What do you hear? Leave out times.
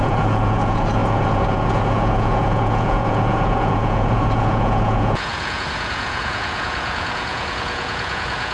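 Tractor engine running steadily under ploughing load, heard from inside the cab as a loud, even low drone.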